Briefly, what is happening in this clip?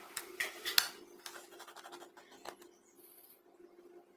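Kitchen-knife and handling noises while preparing boneless fish fillets: scraping and rustling from the plastic tray and the knife on a ceramic plate, with irregular clicks.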